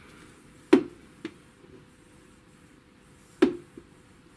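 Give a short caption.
A handful of sharp clicks and knocks from handling test gear on a workbench.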